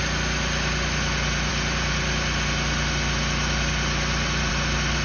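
BMW E46 M3's S54 inline-six idling steadily, run to check the newly fitted oil sensor fittings for leaks. The sound cuts off suddenly just over five seconds in.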